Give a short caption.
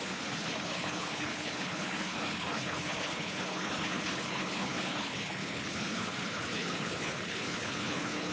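Sonalika DI-50 RX tractor's diesel engine running steadily as the tractor works through a flooded, muddy paddy field, heard close up from the driver's seat.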